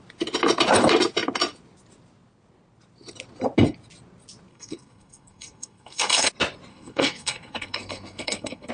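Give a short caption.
Steel fittings clinking and scraping against a cast-iron machine base as they are fitted by hand.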